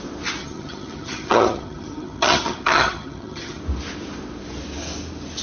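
Three sharp knocks, about a second and a half, two and a half and three seconds in, then a softer one about four seconds in: kitchen things being handled and set down, each with a brief ring, over a faint steady hum.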